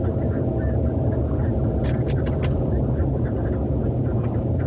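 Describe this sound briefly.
Steady low road and engine drone heard inside a Jeep Wrangler Rubicon's cabin while driving at town speed.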